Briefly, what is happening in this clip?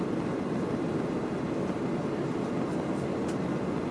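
Steady cabin noise of a Boeing 737-700 during the climb after take-off: the CFM56-7B jet engines and rushing air heard from a window seat over the wing.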